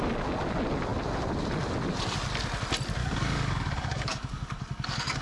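Wind rushing over the microphone of a moving Yamaha R15 as it slows. About three and a half seconds in this gives way to the bike's single-cylinder engine running at low revs with an even pulse, with a few sharp clicks.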